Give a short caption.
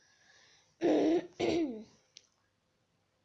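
A young girl making short wordless vocal sounds in several bursts.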